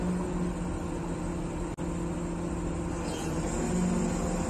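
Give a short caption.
Diesel engine of an XCMG QY25K5A truck crane running steadily.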